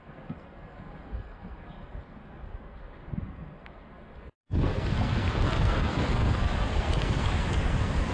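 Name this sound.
river rapids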